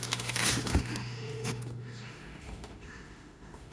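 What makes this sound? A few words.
foil wrapper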